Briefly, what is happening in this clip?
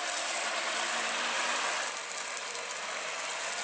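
John Deere 7310R tractor working a Kverneland BE 100 reversible plough, its six-cylinder diesel engine and drivetrain running under load with the plough clattering.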